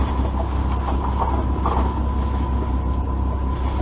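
Plastic bags and trash in a dumpster being rummaged through, faint irregular rustling, over a steady low machine hum with a thin high whine.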